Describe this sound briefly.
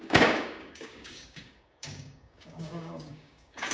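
Metal tools and parts clattering and knocking at uneven intervals as someone rummages through a tool tray by hand. There are about eight sharp knocks.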